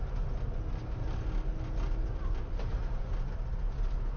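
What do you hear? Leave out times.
London bus heard from the driver's cab while driving.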